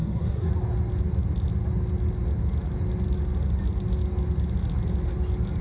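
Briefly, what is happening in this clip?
Cabin noise of an Airbus A320neo taxiing after landing: a steady low rumble from its Pratt & Whitney PW1100G geared turbofans and the rolling airframe.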